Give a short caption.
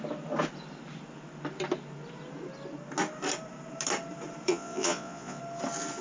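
Metal clinks and knocks of an open-end wrench and hex key on a router table's collet nut and steel table while the bit is changed.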